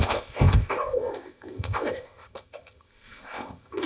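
Bumps and knocks from a handheld phone being swung about, with a short rising-then-falling voice-like call about a second in.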